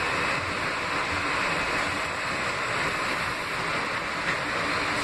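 Steady rumble and hiss inside an R160B subway car, with a few sharp clicks near the end.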